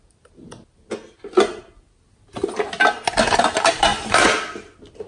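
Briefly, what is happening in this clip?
Hard plastic containers and small cosmetic cases handled and opened by hand: several bursts of scraping, rattling and clicking.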